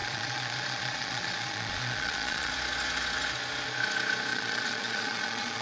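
Milling machine running steadily with a 1/4-inch carbide end mill taking a light final pass through the seat for the iron in a cast brass plane body: a faint, even machine hum.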